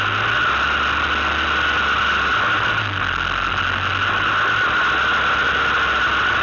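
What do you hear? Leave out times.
An off-road 4x4's engine runs under changing throttle.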